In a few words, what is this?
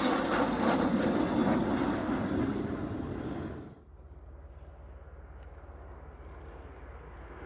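jet aircraft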